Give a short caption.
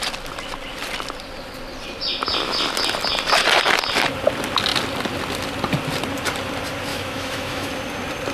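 Dry leaves and twigs rustling, with light clicks, as hands work a wire snare on the forest floor; insects buzz steadily in the background.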